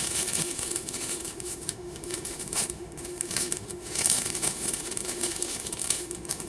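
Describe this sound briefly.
Clear plastic bags crinkling and rustling in irregular bursts as sandwiches and boxed drinks are handled and packed into them.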